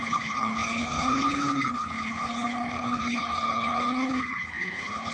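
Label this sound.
drifting car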